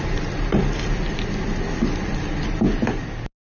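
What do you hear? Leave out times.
Metal spoon stirring flour into milk in a glass bowl, with scattered irregular clinks of the spoon against the glass.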